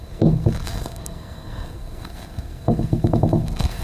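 Metal clicks from a CPU delidding tool being turned with a hex key under heavy force to shift the heat spreader: one sharp click about half a second in, then a quick run of about eight clicks near three seconds.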